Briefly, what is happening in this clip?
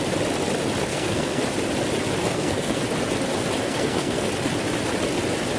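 Several waterfall streams pouring down a cliff into a pool, a steady, even rush of falling and splashing water.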